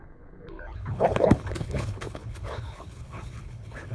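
Pit bull playing roughly with a fluffy toy on grass: a short, loud sound from the dog about a second in, followed by a run of quick clicks and rustles as it shakes and tugs at the toy. The first moment sounds muffled before the sound turns clear.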